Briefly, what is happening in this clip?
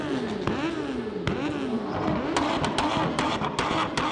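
A tuned car engine revved hard: about eight quick blips in a row.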